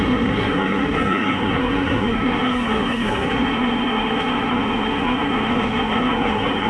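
Steady, many-toned electrical hum and whine from a freshly switched-on CNC control box and its power supply, idling without change.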